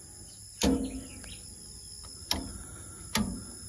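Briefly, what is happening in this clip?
DC circuit breakers and DIN-rail fuse holders in a solar PV combiner box being snapped off one after another: about fourteen sharp clicks at uneven intervals, each ringing briefly. This is the array's strings being disconnected and shut down.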